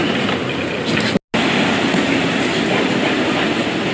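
Steady outdoor street background noise with a few faint knocks as equipment cases are lifted out of a van. The sound drops out completely for a moment about one and a half seconds in.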